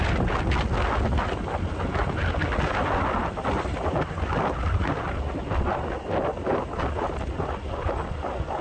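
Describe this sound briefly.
Wind buffeting the microphone on a moving motor scooter, a steady noisy rush with a heavy low rumble, over the scooter's running and road noise.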